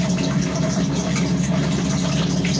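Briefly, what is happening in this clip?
Steady low hum with a light airy hiss from an electric floor fan running, with a few faint small ticks.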